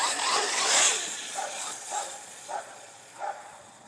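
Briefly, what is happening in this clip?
Arrma Typhon 6S truggy, geared down on a 12-tooth pinion, driving over grass.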